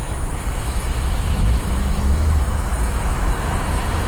Scheepmakersstraat, Den Haag - gas kasten
hissing from gas cabinets. passing cars and trains. Soundfield Mic (ORTF decode from Bformat) Binckhorst Mapping Project
The Hague Center, The Netherlands